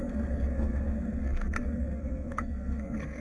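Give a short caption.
Wind rumbling on a bike-mounted action camera's microphone while cycling, with tyre and road noise.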